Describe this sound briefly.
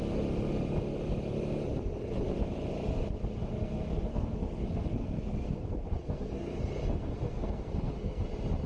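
Motorcycle ride heard from a helmet-mounted camera: heavy wind buffeting on the microphone, with the Suzuki V-Strom's V-twin engine running underneath.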